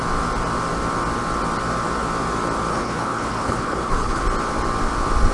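Outdoor air-conditioning condensing unit with a scroll compressor running steadily: a fan-and-motor drone with a steady hum of several tones. A low rumble grows louder in the last two seconds.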